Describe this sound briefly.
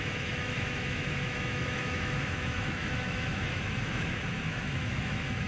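Honda CBR600RR sport bike's inline-four engine running at a steady road speed under heavy wind rush on the microphone. The engine note rises and falls a little through the bends.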